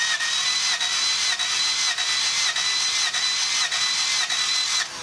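1994 Honda Civic D16Z6 four-cylinder engine cranking on its starter motor for a compression test. The starter whine rises at the start, then holds with a regular pulse a little under twice a second, and cuts off suddenly about four and a half seconds in. The readings across all four cylinders come out low.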